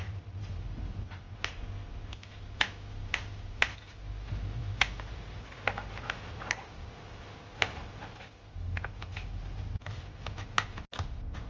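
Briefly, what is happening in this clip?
Wire potato masher working boiled potatoes in a stainless steel pot.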